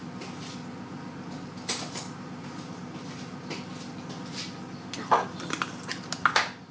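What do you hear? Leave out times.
Clinks and knocks of a spoon, jar and glass mug on a stone counter as coffee is made, over a steady low hum.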